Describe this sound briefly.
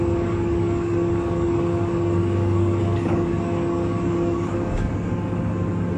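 Hydraulic scrap-metal baler running alongside a diesel excavator: a steady machine hum with several held droning tones.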